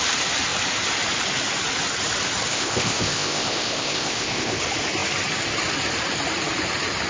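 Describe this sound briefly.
Small waterfall pouring down a rock face and splashing into a pool.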